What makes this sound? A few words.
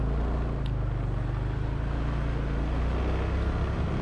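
motorbike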